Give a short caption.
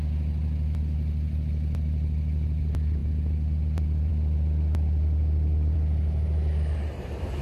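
Steady low rumble of a road vehicle being driven, engine and road noise together.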